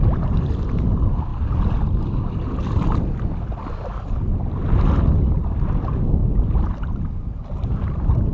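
Wind buffeting the microphone in a steady low rumble, with a few soft sloshes of water from wading through shallow bay water.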